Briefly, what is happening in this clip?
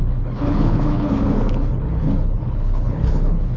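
A steady low engine drone with an even hum.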